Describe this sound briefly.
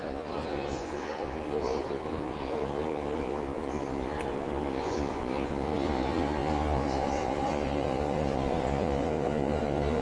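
JR East E231-series electric commuter train pulling in along the platform.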